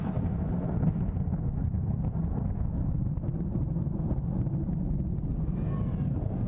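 Deep rumble of thunder that swells about half a second in and rolls on steadily, following a lightning strike taken for a cloud-to-ground strike.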